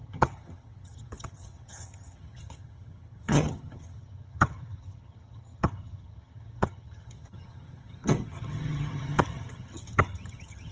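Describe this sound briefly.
Basketball being bounced on the ground.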